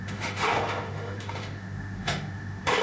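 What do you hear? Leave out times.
Dishes and cutlery clinking: about twenty irregular clinks and knocks as food is served from an air fryer basket onto ceramic plates, over a steady hum.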